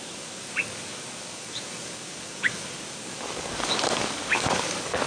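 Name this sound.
animal chirps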